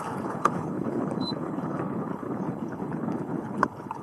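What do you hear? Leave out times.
Small waves lapping and sloshing against the hull of a small boat, with light wind on the microphone. There are a few soft knocks and a handful of faint short high beeps.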